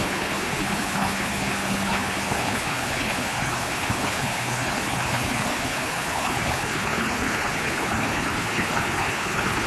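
Waterfall and cascading mountain stream rushing: a steady, even noise of falling water.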